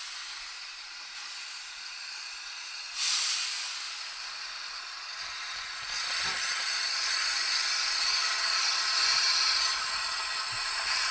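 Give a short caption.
Steam hissing from a small Bagnall 0-4-0 saddle-tank steam locomotive.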